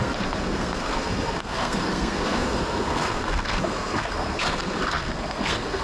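Swollen, fast-flowing stream rushing steadily, with irregular brief splashes of water every second or so.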